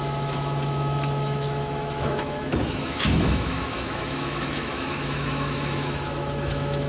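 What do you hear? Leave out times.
Hand tools clinking and knocking against metal parts during the dirt bike's teardown.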